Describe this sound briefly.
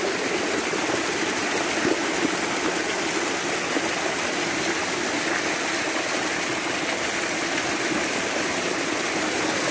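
Spring water gushing out from under the ground and pouring down a rock face: a steady rush of splashing water.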